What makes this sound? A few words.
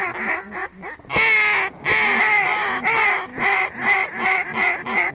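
duck call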